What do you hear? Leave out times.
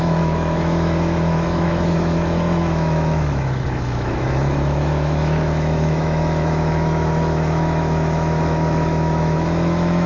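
ATV engine running under the rider, its pitch rising as the throttle opens and dropping back as it eases off, several times over.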